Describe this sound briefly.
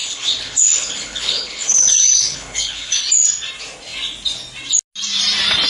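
Small caged aviary birds, finches among them, chirping and twittering in many short high calls.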